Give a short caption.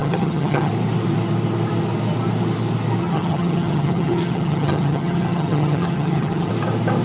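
Ginger strips frying in oil in a nonstick wok, stirred and pushed around with a wooden spatula, over a steady low mechanical hum.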